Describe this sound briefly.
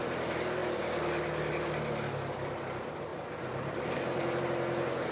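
Chevrolet Corsa 2.0 8-valve engine running just after a start, its revs rising and falling several times. The exhaust blows loudly at a loose manifold whose two lower studs were left untightened, so it sounds as if it were running open.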